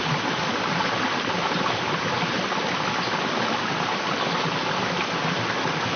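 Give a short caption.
Running water flowing over rocks, a steady even rush, with a few faint clicks here and there.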